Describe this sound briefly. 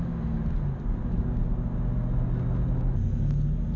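2000 Ford Mustang GT's 4.6-litre V8 with Flowmaster 40 Series mufflers, heard from inside the cabin on the road: the engine note climbs in pitch several times as the car accelerates and drops back at each upshift.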